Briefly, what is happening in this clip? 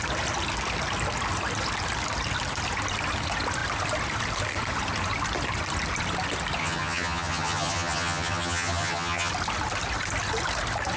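Shallow stream water trickling over flat rock ledges in a creek bed: a soft, steady water sound.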